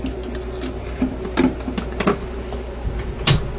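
A few sharp clicks and knocks from hands working among equipment on a workbench, the loudest about three seconds in, over a steady low electrical hum.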